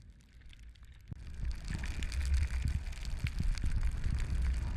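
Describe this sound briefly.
Skis sliding over snow with wind buffeting the camera microphone.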